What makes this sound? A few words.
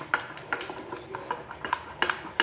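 spatula stirring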